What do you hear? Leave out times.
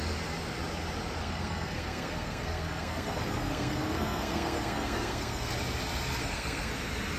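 Road traffic passing on a city street.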